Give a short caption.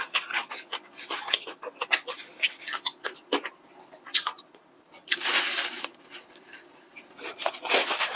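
Close-miked eating sounds.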